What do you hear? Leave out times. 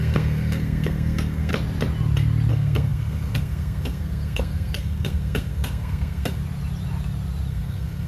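A large blade cutting and trimming thin bamboo pieces.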